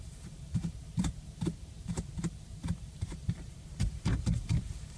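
Irregular sharp clicks and taps close to the microphone, about a dozen of them, with a quick run of heavier knocks near the end.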